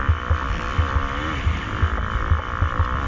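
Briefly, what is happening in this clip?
KTM 250 SX-F four-stroke single-cylinder motocross engine racing hard, its pitch rising and falling again and again as the throttle is opened and closed.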